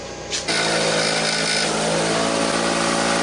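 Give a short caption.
A valve being hand-lapped into the 1989 Yamaha XT350's cylinder head with a suction-cup lapping stick and grinding compound.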